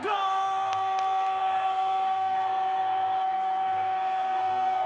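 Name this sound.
commentator shout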